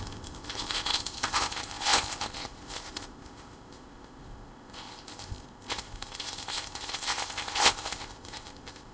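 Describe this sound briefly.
Plastic wrap and card-pack wrappers being torn open and crinkled by hand, a run of crackling rips.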